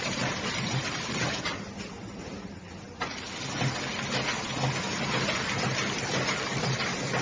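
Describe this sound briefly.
Automatic flow-wrapping packaging machine running as it wraps energy balls.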